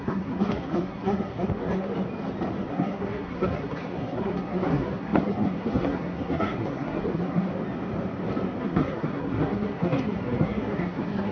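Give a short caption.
Heritage steam train running, heard from a carriage window.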